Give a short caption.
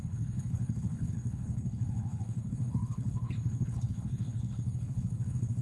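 A small engine running steadily, a low rumble with a fast, even pulse. A few faint short chirps sound over it.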